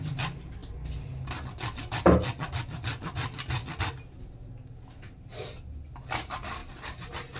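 A piece of coconut grated on a handheld metal grater: rapid rasping strokes, about four a second, with a short pause a little past halfway.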